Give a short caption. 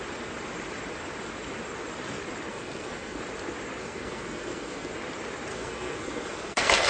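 Running river water throughout.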